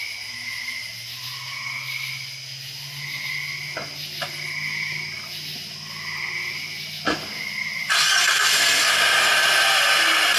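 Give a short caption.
Night ambience of insects chirping in a steady pulsing rhythm.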